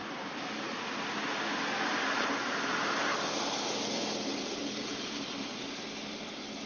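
Steady rushing outdoor background noise that swells about one and a half to three and a half seconds in and then eases off, with one brief high squeak right at the start.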